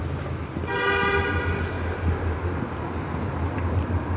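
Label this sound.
vehicle horn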